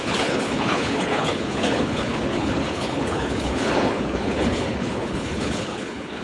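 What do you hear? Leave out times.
Freight train cars rolling past, wheels clattering over the rails in a steady rumble.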